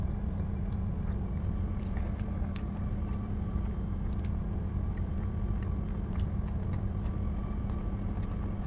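Close-up chewing of a mouthful of biryani, with small wet mouth clicks and smacks scattered throughout. A steady low hum runs underneath.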